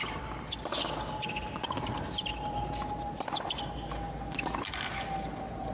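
Tennis rally on a hard court: a ball struck by rackets and bouncing, a sharp knock about every second, over a faint steady tone.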